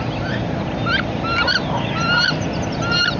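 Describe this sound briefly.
Wood ducks calling.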